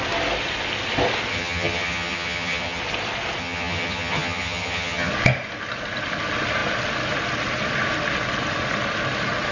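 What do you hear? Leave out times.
Minced meat and onions sizzling steadily in a frying pan.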